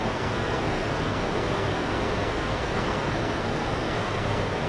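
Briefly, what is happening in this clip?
Inside a B-17 bomber in flight: its four Wright R-1820 Cyclone radial engines droning, heard in the fuselage as a loud, steady wash of noise with a low hum beneath.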